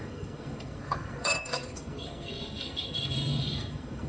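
Steel spoon clinking against a glass mixing bowl several times about a second in, followed by a high, steady squeal for nearly two seconds as the flour is stirred.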